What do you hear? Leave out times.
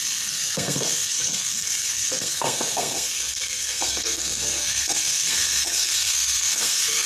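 Onion, ginger and green chilli frying with spice powders in an aluminium kadai: a steady sizzle, with a metal spoon stirring and scraping against the pan in frequent short clinks.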